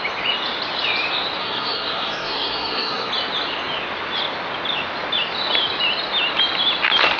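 Songbirds singing in the background, a busy run of short high chirps and trills over faint outdoor hiss. Near the end a bird's wings start flapping loudly in quick strokes.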